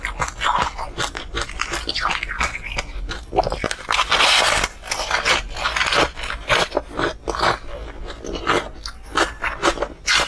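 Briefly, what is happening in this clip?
A person biting and chewing a thin slab of blue-tinted ice.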